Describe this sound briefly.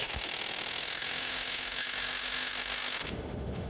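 Cordless drill driving a long timber-lock screw into a pine beam: two short bursts.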